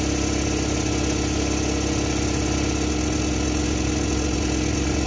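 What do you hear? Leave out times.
Husky vertical air compressor running steadily, its electric motor and oil-lubricated piston pump pumping the tank up from a cold start.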